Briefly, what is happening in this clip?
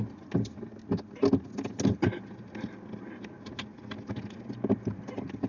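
Irregular small clicks, taps and scrapes of hands slotting a wooden door guide into place and driving slotted screws into it with a screwdriver.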